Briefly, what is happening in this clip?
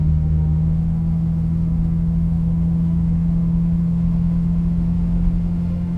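Chrysler CM Valiant's newly replaced engine heard from inside the cabin on the road, running with its pitch stepping down and up as the throttle is eased and applied.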